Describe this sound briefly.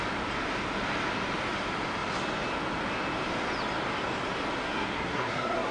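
Jet airliner engines running steadily: an even rushing noise with a few thin, high whining tones held over it, at a constant level.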